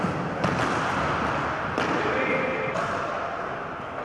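Ball hockey play in a gymnasium: two sharp knocks of stick and ball, under a second in and about two seconds in, over the hubbub of players' voices and feet.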